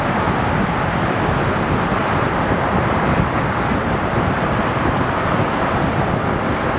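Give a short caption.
Steady noise of busy motorway traffic, cars and lorries passing, mixed with the engines of a Boeing 747-8F taxiing nearby.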